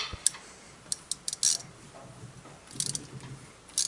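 Hand ratchet clicking in short runs of quick clicks, with pauses between, as it turns a thread tap cutting threads into a coolant fitting.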